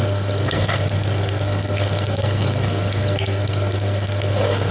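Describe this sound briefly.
Potato and onion pakoras deep-frying in hot oil in a karahi: a steady sizzle with scattered sharp pops and clicks.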